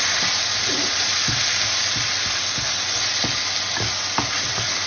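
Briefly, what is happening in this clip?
Chopped onions dropped into hot oil in a pan and frying.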